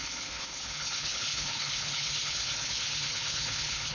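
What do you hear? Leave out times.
JET JWL-1221VS wood lathe spinning a vase blank while a handful of wood shavings is pressed against it to polish it: a steady rushing hiss of shavings rubbing on the turning wood over a faint steady motor whine.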